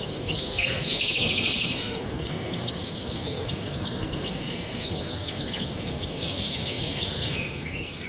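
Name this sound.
bird ambience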